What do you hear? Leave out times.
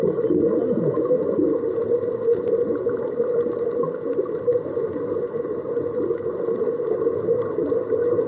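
Underwater recording of scuba breathing through a regulator.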